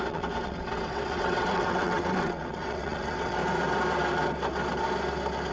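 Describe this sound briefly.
12 V electric winch on a truck-mounted crane running steadily, its motor and gears whirring as it lowers.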